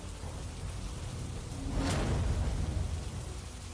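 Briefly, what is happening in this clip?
Heavy rain falling on a street.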